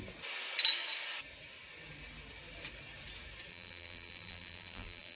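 Light clinks and a few ticks of small metal engine parts being handled and fitted into a bare engine block, over a low steady workshop hum; a click near the end.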